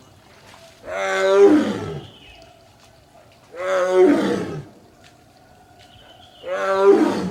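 Tiger roaring in a series of separate calls, each about a second long and spaced about three seconds apart: one fading out at the start, then three more.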